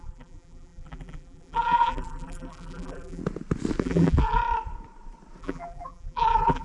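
A crow calling repeatedly: four short calls about two seconds apart, each trailing off in a held note.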